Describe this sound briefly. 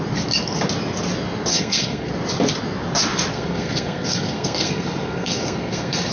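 Scattered light clicks and taps from hands working at a metal refrigerator cabinet.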